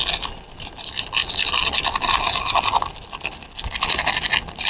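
Irregular crinkling and scratchy rustling of a seasoning sachet as stock powder is shaken and tapped out of it over a cooking pot.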